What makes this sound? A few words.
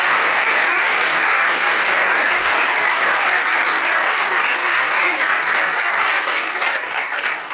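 applause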